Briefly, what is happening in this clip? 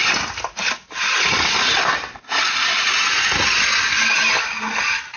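60 lb combat robot's brushless drive motors and drivetrain running on concrete in short stop-start runs, the noise cutting off abruptly between bursts many times as it drives and turns.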